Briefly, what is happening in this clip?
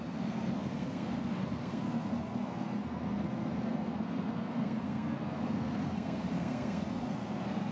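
A beginner box stock outlaw kart's small single-cylinder four-stroke engine running hard at race speed, heard from a microphone on the kart. It is a steady, loud drone.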